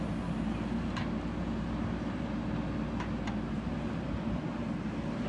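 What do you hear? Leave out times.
A JCB 3DX backhoe loader's diesel engine runs steadily under load.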